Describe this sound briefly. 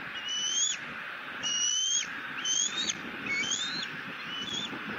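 Bald eagle nestling peeping.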